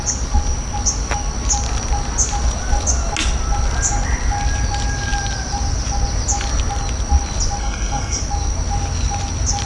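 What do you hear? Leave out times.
Natural background sound of insects and a bird.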